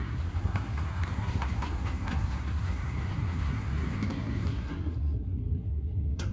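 Bachmann HO scale B23-7 model diesel locomotive running along the track: a steady low motor hum with light, rapid ticking from the wheels and mechanism, and one sharper click near the end.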